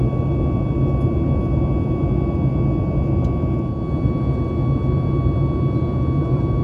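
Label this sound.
airliner cabin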